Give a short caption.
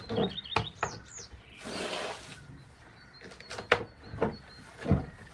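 Goat biting and chewing fresh spinach leaves taken from a hand: an irregular run of crisp crunching and tearing sounds. A small bird chirps briefly in the background a few times.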